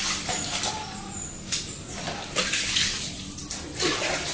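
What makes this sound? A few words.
scrub brush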